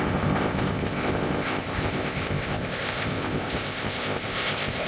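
Steady rumble and rattle of a moving vehicle heard from on board, with a dense patter of fine rattling ticks.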